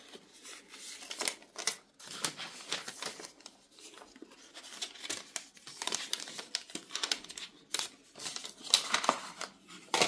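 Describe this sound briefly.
Cardboard and paper packaging of a Motorola Razr 50 Ultra retail box handled by hand: the box sliding from its sleeve, inserts lifted out, and paper rustling and scraping, with occasional sharp taps.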